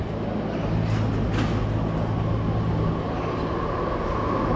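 Electric train running through the station: a steady low hum and rumble, with a high steady whine that grows stronger after about a second. A short sharp hiss or click about one and a half seconds in.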